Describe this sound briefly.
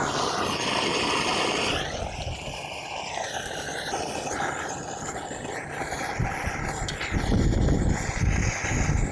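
Gas torch burner running with a steady hissing rush as it heats aluminium in a steel frying pan.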